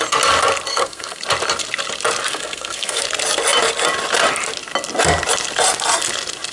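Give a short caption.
Cooked macaroni and hot water poured from a stainless steel saucepan through a metal box grater into a bowl, with many metallic clinks and scrapes as the pan knocks against the grater.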